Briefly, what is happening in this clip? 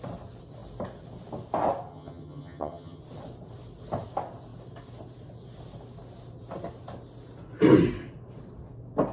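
Whiteboard eraser wiping across a whiteboard in a series of short rubbing strokes, over a faint steady hum.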